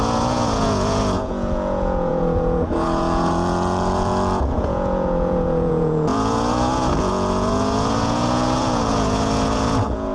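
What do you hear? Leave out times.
McLaren 650S twin-turbo V8 through an AWE aftermarket exhaust, driven hard: the engine note climbs and drops again over and over as the car works through the gears, with a few short quick revs in between.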